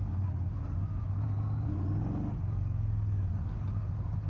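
Yamaha XV950R's air-cooled V-twin engine running under throttle at low speed. About two seconds in it rises in pitch, then drops back to a steady note.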